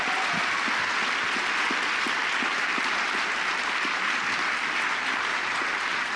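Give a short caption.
Audience applauding.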